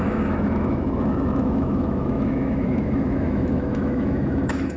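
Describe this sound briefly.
Handheld jackhammer running continuously as it breaks very hard concrete.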